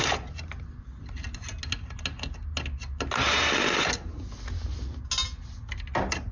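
DeWalt 12-volt cordless drill/driver backing out the motherboard's bottom mounting screws. One short run stops just after the start and a second of about a second comes around three seconds in, with small clicks of screws and handling between.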